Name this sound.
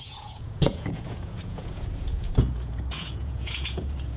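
door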